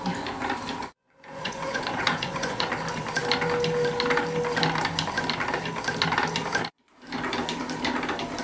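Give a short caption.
Hand-cranked wooden automaton turning: its wooden crank, cams, shafts and followers clicking and rattling steadily. It comes in three stretches, broken by two brief silences.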